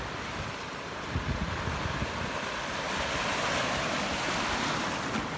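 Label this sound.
sea waves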